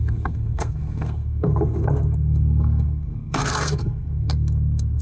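Pull-tab can being handled and opened: small clicks and knocks, then a short tearing burst about three and a half seconds in as the lid is peeled back. A steady low hum runs underneath.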